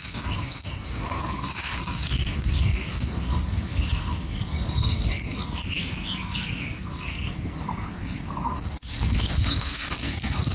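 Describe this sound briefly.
Scattered bird calls and chirps, some short held whistles among them, over a low outdoor background hiss.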